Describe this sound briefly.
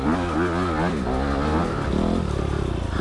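Honda CRF250RX's 250 cc single-cylinder four-stroke engine running under way, its revs rising and falling several times as the throttle is worked.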